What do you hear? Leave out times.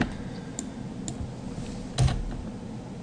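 Computer keyboard and mouse clicks: a handful of separate, unhurried clicks.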